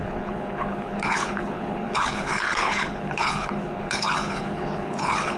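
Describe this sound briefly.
Metal spoon stirring macaroni into cheese sauce in a stainless steel saucepan: irregular scrapes and clinks of the spoon against the pan.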